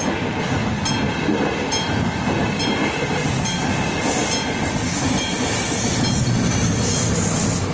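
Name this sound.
crossing bell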